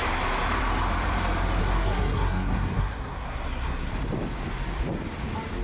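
A converted school bus passing close by, its engine a steady low drone with road noise, which drops away about three seconds in as the bus moves off.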